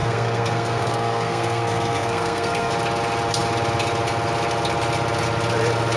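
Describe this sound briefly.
Hydraulic scrap baler running, its motor and hydraulic pump giving a steady, loud hum made of several even tones.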